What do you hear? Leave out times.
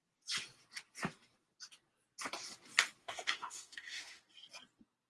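Handling sounds.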